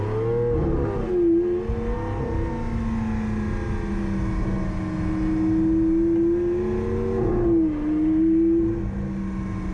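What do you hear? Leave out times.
Lamborghini Aventador SV's V12 through a catless Fi Exhaust full system, heard from inside the cabin while driving.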